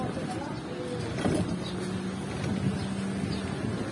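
Motorcycle-with-sidecar (tricycle) engine running as it rolls slowly along a street, over steady road noise, with a sharp knock about one and a half seconds in and a steady low engine note for about two seconds after it.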